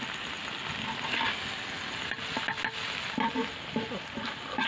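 River fish in masala frying in oil in a pan, sizzling steadily, while a spatula stirs and scrapes it. About halfway through there are three sharp knocks of the spatula on the pan, then a run of quick scraping strokes, two or three a second.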